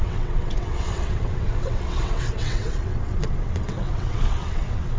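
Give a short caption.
Steady low rumble of a car's engine and tyres heard from inside the cabin while driving, with a few faint clicks.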